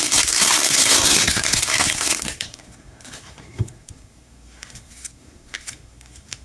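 Plastic card-pack wrapper crinkled and torn open, loud for about two and a half seconds, followed by faint ticks and light taps of cards being handled.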